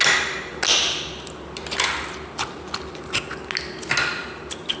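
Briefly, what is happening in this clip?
Hard plastic slime containers being opened by hand.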